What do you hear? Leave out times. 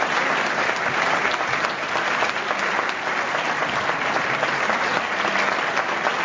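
Audience applauding steadily, a dense wash of many hands clapping with no break.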